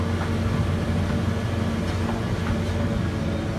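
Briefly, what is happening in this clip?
Large John Deere crawler excavator's diesel engine running steadily under work while it pours a bucket of rock into a dump truck.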